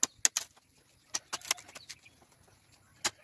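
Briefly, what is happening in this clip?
Hatchet chopping and splitting bamboo poles.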